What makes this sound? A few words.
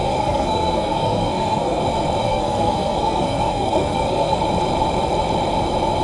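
hiss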